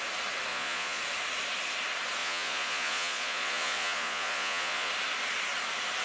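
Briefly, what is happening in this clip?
Steam hissing steadily from a standing Bulleid Merchant Navy Pacific steam locomotive, 35028 Clan Line.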